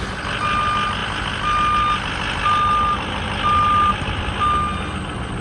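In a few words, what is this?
truck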